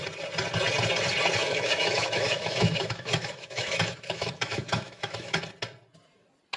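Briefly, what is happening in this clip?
Hand-cranked food mill being turned, its blade grinding cooked vegetables through the perforated plate with a fast, steady rattle.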